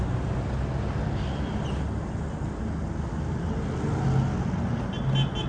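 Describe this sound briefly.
Street traffic noise as a Kyiv-12.05 trolleybus drives along the road.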